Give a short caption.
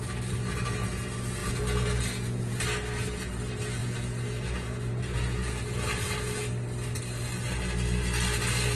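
Microwave oven running with a steady low electrical hum while a wire mesh cage inside arcs, with irregular crackling, buzzing surges as the sparks flare.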